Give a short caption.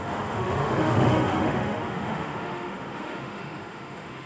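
A road vehicle passing by.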